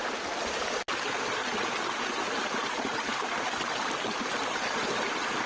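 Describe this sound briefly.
Shallow rocky stream rushing and gurgling over stones, a steady even wash of water sound.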